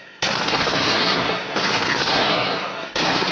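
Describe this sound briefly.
Machine gun firing long sustained bursts of rapid automatic fire. It starts abruptly.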